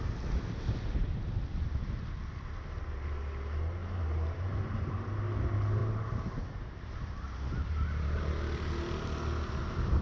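Wind buffeting the microphone of a moving vehicle, over the rumble of the vehicle and its tyres hissing on the wet road. A low engine drone comes through twice, mid-way and near the end.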